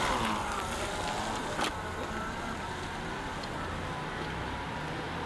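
Steady street noise with a motor vehicle's low hum, and a sharp click about one and a half seconds in.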